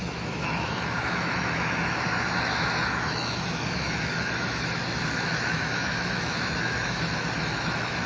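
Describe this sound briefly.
Electric dog grooming clippers with a number 7 blade running steadily with a low hum while shaving a shih tzu's coat.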